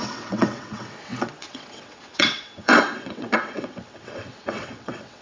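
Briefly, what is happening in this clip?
Two spin-on fuel filter canisters being handled and screwed loosely by hand onto an AirDog 4G lift pump's filter heads: scattered light clicks and knocks of the canisters against the metal housing.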